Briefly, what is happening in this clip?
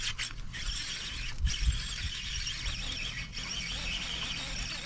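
Baitcasting reel cranked in, its gears whirring.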